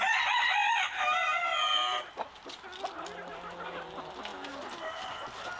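A rooster crows for about two seconds at the start, then chickens cluck more quietly.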